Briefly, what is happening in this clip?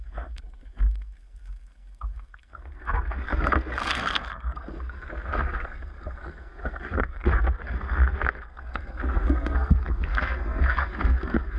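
Wind buffeting and water rushing over a surfboard-mounted GoPro while riding a wave, a loud steady rumble.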